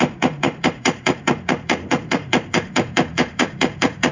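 Hammer blows on a block of softwood held against a pillow block bearing, driving the sealed ball-race bearing onto the end of a wagon axle. Rapid, even strikes, about five a second, that stop just before the end.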